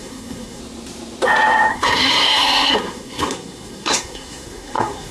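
Thermomix TM6 at the end of its cooking program: a short tone, then about a second of whirring from its motorized lid-locking arms releasing, over a low steady hum. Sharp clicks and knocks follow as the lid is lifted off and the stainless steel mixing bowl is handled.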